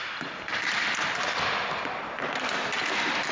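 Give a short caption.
Ball hockey play on a hard gym floor: many sharp clacks of plastic-bladed sticks striking each other and the ball, and the ball hitting the floor, over a steady hiss of noise in the hall.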